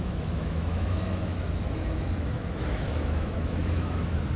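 Steady low rumble of a San Martín line diesel-hauled passenger train, an even hum with noise over it and no change in level.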